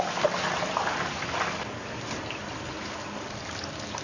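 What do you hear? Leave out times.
Water running or splashing steadily, with a few sharp clicks and a faint low hum beneath.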